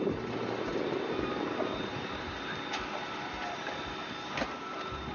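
Steady whine and rush of jet aircraft on an airport apron, with two sharp clanks about two and a half and four and a half seconds in from footsteps on metal boarding stairs.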